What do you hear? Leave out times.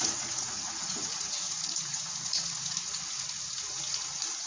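Hot oil sizzling as prawn balls deep-fry in a kadai: a steady, high hiss that grows louder as more balls go in, broken by a few short sharp crackles.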